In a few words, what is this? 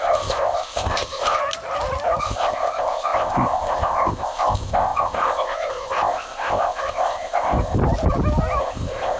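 beagle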